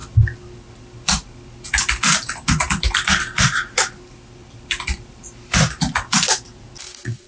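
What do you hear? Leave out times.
Typing on a laptop keyboard in quick runs of keystrokes with short pauses between them.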